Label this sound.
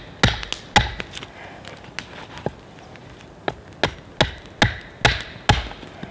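axe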